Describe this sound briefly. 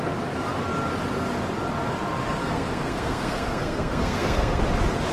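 Wind on the microphone and water wash as a large motor yacht goes by.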